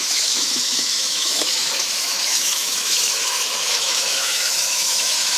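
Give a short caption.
Slices of leg of lamb frying in butter in a pot: a steady sizzle with a few faint crackles.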